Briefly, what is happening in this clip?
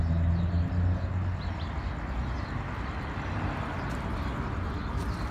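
Road traffic.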